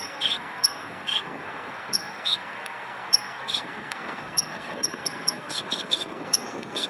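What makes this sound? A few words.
squirrel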